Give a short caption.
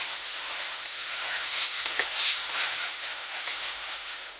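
A dry spice mix being stirred by hand in a glass bowl.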